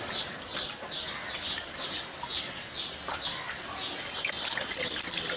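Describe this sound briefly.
Raw mutton pieces being washed by hand in a plastic bucket of water: irregular splashing, sloshing and dripping as the meat is rubbed and lifted from the water.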